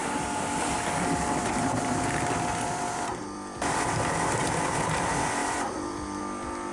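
Kärcher electric pressure washer running, its pump giving a steady whine while the high-pressure jet hisses against a plastic storage box. The sound drops out briefly about three seconds in, then returns louder.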